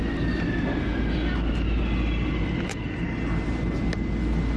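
Passenger train running, heard from inside the carriage: a steady low rumble with a faint high whine that slowly falls in pitch, and two sharp clicks about three and four seconds in.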